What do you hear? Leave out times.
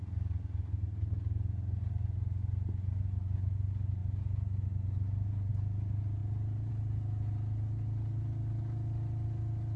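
ATV engine running steadily at an even cruising speed, heard from on board the moving machine.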